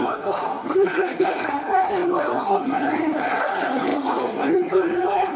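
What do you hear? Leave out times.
Large crowd of many voices shouting and chanting together, loud and unbroken.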